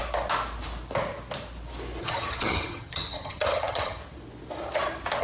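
A few light clicks and metallic clinks from battery cables and clamps being handled and connected, with one short ringing ping about three seconds in.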